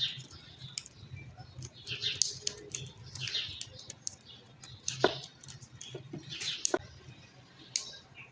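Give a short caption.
Paper crinkling and rustling in short irregular bursts as it is folded and pressed around a fan motor's winding wires, with a few sharp clicks.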